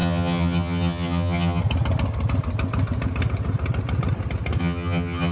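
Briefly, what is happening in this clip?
S&S V-twin engine of a Big Dog Pitbull chopper being started.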